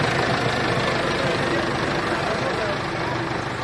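Diesel engine of an HMT 5911 tractor running as the tractor drives through mud, its sound easing slightly as it pulls away.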